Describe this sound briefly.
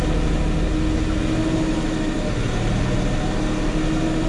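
Tractor engine running steadily while driving with a round hay bale on the front loader, heard from inside the closed cab as a constant low rumble with a steady hum.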